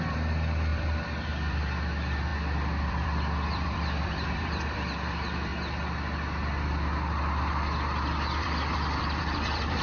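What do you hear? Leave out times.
Suburban background: a steady low hum of distant traffic.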